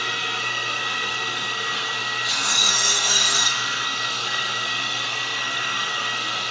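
SawStop table saw running at speed with a steady whine. From about two seconds in, for just over a second, the blade crosscuts a strip of wood fed on the miter gauge, adding a louder, hissing cut before it goes back to the plain running whine.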